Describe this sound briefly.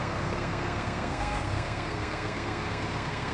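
Case 580 Super L Series 2 loader/backhoe's four-cylinder diesel engine idling steadily.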